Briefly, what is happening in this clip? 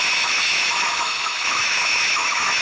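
Strong wind blowing over the camera microphone on a small sailboat.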